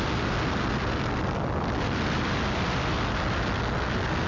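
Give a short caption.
Beechcraft Bonanza B35's six-cylinder engine and propeller running steadily, a constant drone, as the plane turns onto final approach and descends toward the runway.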